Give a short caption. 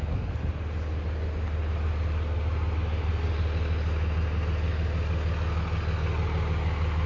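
Steady low mechanical hum, like an idling engine or motor.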